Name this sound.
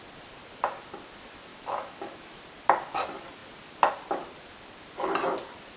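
spoon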